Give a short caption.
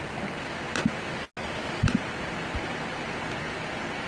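Computer mouse clicks.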